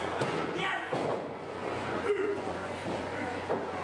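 Crowd chatter and shouting in a large room. A few sharp thuds of wrestlers' bodies on the wrestling ring's mat cut through it.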